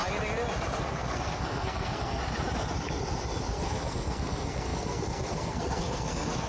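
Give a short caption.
8 HP diesel pump-set engine running steadily in the distance, an even low pulsing under a haze of noise, while it pumps water into the field.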